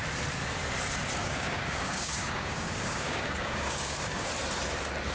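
Wind on the microphone: a steady low rumble with an even hiss, no distinct strokes.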